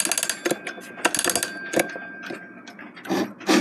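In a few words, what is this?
alarm clock winding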